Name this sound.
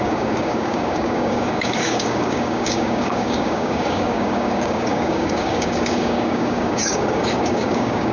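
croissant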